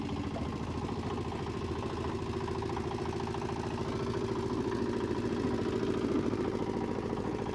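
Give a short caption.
Engine-driven concrete mixer running steadily.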